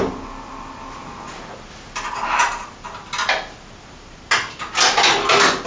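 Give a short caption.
A restored 1960 Wulff 'Regina' one-arm bandit being played, its side handle pulled again and again.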